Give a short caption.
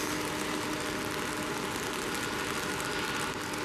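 Boeing 767-300ER's jet engines running as the airliner rolls out on a wet runway after touchdown.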